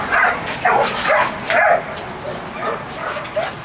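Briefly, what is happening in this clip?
A dog giving a series of short, high-pitched calls.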